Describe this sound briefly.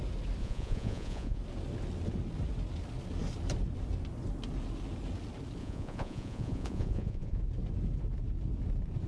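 Loud, steady driving noise inside the cabin of a 2006 Honda Accord automatic: low tyre-and-road rumble and engine hum, with wind noise over it.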